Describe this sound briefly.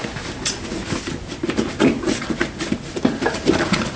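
A powder-dusted double inner tube being worked by hand into a dirt bike trials tire on its wheel: rubber rubbing and scraping against rubber, with scattered knocks and clinks from the wheel and rim as it is handled.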